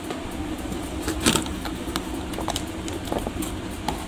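Light taps, clicks and crinkles of hands handling a clear plastic tub of small wooden stamp blocks, over faint room hiss. The loudest knocks come about half a second and one and a half seconds in.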